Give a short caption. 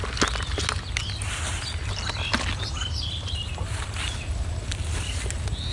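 Hands rummaging among live, slimy catfish in a plastic bucket.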